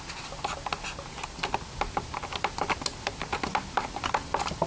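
Handling noise: a run of irregular sharp clicks and taps, sparse at first and coming thick and fast from about one and a half seconds in.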